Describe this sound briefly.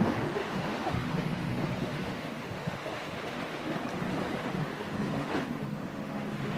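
Small waves washing onto a sandy beach.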